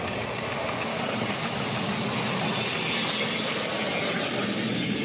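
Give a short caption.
OO gauge model train running on the track close by.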